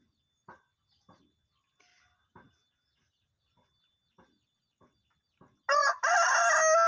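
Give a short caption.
Rooster crowing.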